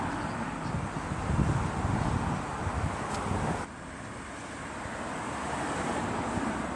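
Cars passing on a town road, with wind on the microphone. The noise drops suddenly about three and a half seconds in, then swells and fades again as another car goes by.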